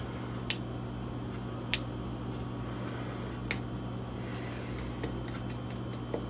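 A few sharp little clicks at uneven intervals from fingers handling a small makeup item, three clear ones over about three seconds and two fainter ones near the end, over a steady low hum.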